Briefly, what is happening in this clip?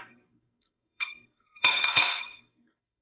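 Small glass bowl and metal chopsticks clinking against a granite countertop as they are set down.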